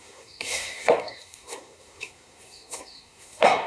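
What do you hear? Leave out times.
Hands kneading and pressing a soft butter-and-flour dough in a bowl as it starts to come together: soft rubbing and patting with a few sharper knocks.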